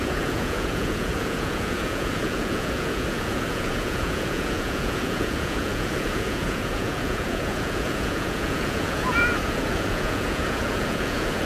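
Swift river water rushing steadily, an even wash of noise. A brief high-pitched chirp sounds about nine and a half seconds in.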